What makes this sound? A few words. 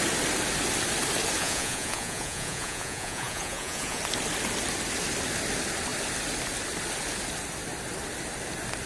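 sea waves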